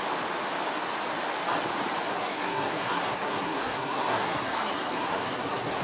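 Steady outdoor rushing noise, an even hiss with no animal calls, with a few brief louder bumps near the end.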